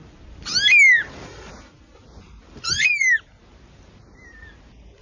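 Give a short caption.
Very young kitten mewing.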